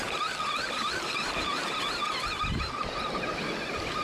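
Penn spinning reel being cranked to bring in a hooked fish, its gears giving a faint whine that wavers up and down in pitch over and over with the handle turns, over wind and surf noise. A single low thump comes just before the middle.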